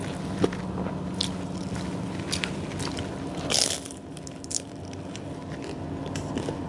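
Close-miked eating of a baked pizza bread roll: soft chewing clicks, then one loud crisp bite into the crust about three and a half seconds in. A steady low hum runs underneath.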